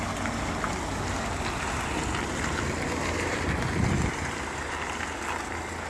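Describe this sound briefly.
Semi-truck running as the tractor-trailer manoeuvres slowly across the yard, a steady engine-and-road noise.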